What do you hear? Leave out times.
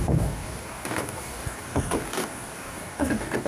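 Template of thin plywood strips being handled and lifted out of a boat's transom: irregular wooden knocks, scrapes and rubs.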